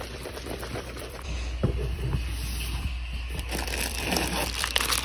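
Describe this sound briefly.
Crinkling and rustling of objects being handled, with scattered clicks and taps.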